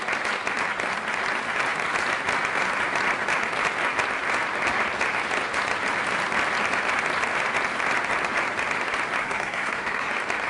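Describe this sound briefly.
Theatre audience applauding steadily.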